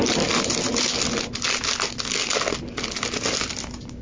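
Clear plastic wrap on a CD album case crinkling as it is pulled off by hand, a dense crackling that thins out and quietens after about three seconds.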